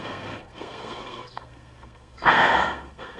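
Motorcycle engine running faintly at low speed as the bike is ridden off, with a loud breathy puff close to the microphone about two and a half seconds in.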